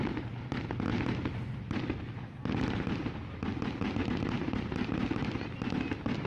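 Fireworks display: a dense, uneven string of sharp pops and bangs from bursting shells, easing for a moment about two seconds in, then picking up again.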